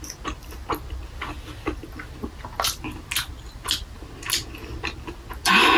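Close-miked chewing and mouth sounds of a person eating curry, with small irregular wet clicks. A louder half-second noise about five and a half seconds in.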